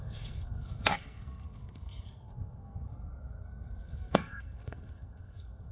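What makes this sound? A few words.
shovel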